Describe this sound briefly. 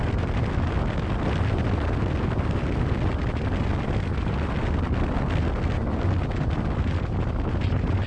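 Wind buffeting the microphone and water rushing along the hull of a 26-foot Cheetah Wildcat deck boat running at speed, with the engine's low drone underneath.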